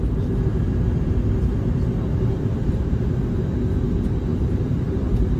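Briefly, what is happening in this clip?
Airbus A321neo cabin noise in flight, heard from a window seat over the wing: a steady low rumble of airflow and the Pratt & Whitney geared turbofan engines, with a faint steady hum in it.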